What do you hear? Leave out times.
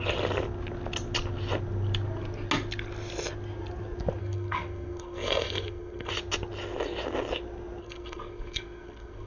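Close-up eating sounds: wet chewing and a long slurp of instant noodles.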